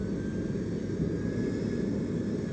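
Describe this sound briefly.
XCMG motor grader's diesel engine running steadily under load while the machine grades soil, a dense low drone with a thin high whine that wavers slightly in pitch.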